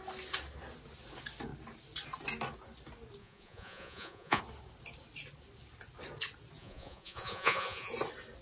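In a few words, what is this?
cutlery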